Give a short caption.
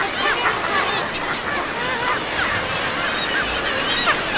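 A group of birds calling: many short chirps and squeaks overlapping.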